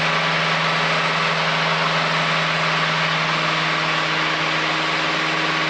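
Piper Cherokee's engine and propeller at cruise power, heard as a steady drone inside the cabin.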